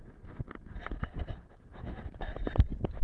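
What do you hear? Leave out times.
A bike jolting and rattling over rough ground: irregular sharp knocks and clatters.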